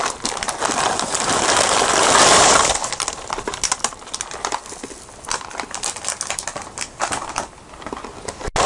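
Braided pretzels poured into a plastic zip-top bag of seasoning paste, a dense rattling rush about two seconds in. The plastic bag crinkles throughout as it is handled.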